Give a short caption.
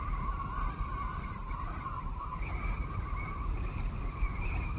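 Howling wind: a wavering, whistling howl over a steady low rumble.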